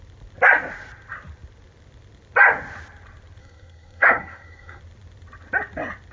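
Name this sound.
dog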